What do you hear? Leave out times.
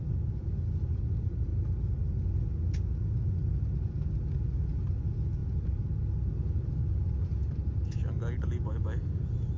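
Jet airliner's engines and rolling wheels heard from the cabin over the wing: a loud, steady rumble as the plane rolls down the runway for takeoff.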